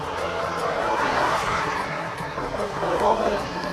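Yuki Retro 100 scooter engine running as it rides slowly through traffic, with road and wind noise that swells about one and a half seconds in and then eases.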